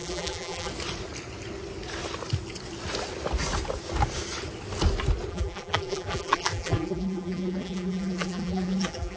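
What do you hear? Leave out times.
Scattered light clicks and knocks of fishing tackle being handled in a small boat.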